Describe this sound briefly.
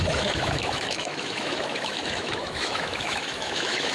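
Water splashing and lapping against a small outrigger canoe as it is paddled by hand, the wooden paddle dipping and pulling through the water.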